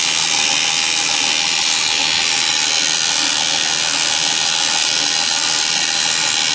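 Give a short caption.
SJ-201 electric boat winch running under power, its motor and gears turning the wire-rope drum: a steady mechanical whir with a constant whine.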